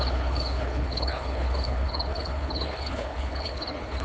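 Insects chirping in the grass, each chirp a quick trill of three or four pulses repeated every second or so, over a steady low rumble.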